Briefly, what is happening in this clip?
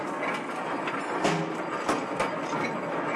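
Forging hammer striking red-hot steel bolt blanks: repeated sharp metallic knocks over a continuous loud machine clatter.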